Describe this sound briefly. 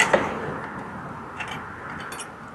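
Hand wrench working bolts tight on a compact tractor's air-box bracket: scattered light metallic clicks and clinks.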